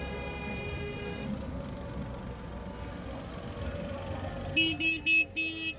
Rue des Platanes, Réunion - 20200624 21H corteges electoral CILAOS
Cortège electoral CILAOS